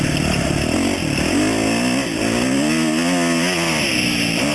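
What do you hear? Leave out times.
Off-road vehicle engine running under load, its pitch rising and falling again and again as the throttle is opened and eased, with steady wind rush over the moving camera.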